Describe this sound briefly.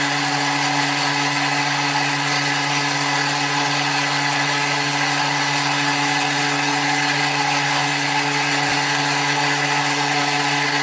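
Thermomix TM5 food processor's motor running steadily, blending Thai red curry paste ingredients in its steel bowl: an even whirr at one fixed pitch.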